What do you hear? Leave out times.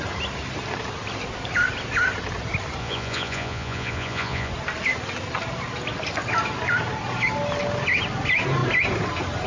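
A group of ducklings peeping: short, high chirps coming in scattered clusters of several at a time.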